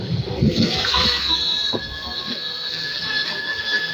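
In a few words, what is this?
outboard motor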